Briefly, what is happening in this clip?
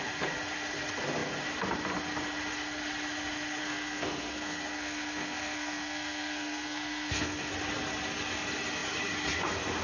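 Side-drilling CNC router running: a steady motor hum and hiss.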